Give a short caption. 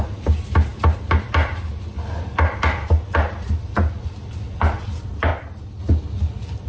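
A wooden spatula knocks and scrapes against a non-stick frying pan as minced meat is broken up and stirred.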